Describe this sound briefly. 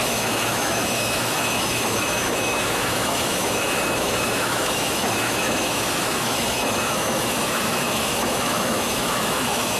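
Sakurai SC 102 DX screen-printing line running: a loud, steady rush of machine air noise with a steady high whine over it.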